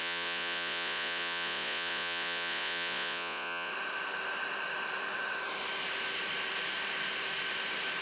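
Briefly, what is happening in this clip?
Cordless drill running at a steady speed with a constant whine, boring a small safety-wire hole through a steel bolt under light pressure.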